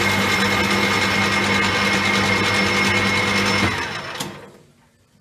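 Metal lathe running steadily with a constant whine while taking a facing cut. It is switched off about four seconds in and spins down to a stop, with a single click as it winds down.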